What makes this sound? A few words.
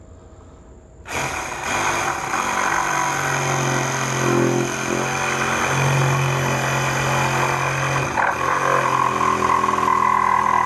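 reciprocating saw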